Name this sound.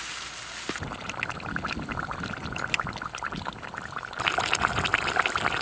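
frying meat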